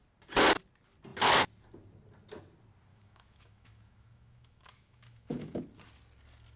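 Cordless quarter-inch impact driver hammering in three short bursts within the first second and a half, running 13 mm bolts into a caster. A softer thump comes about five and a half seconds in.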